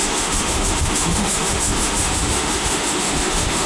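Rhythmic high-pitched rubbing or scraping, about six strokes a second, over a steady low background hum.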